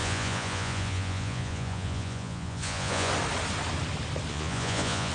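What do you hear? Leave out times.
Small ocean waves breaking and washing up on a sandy beach.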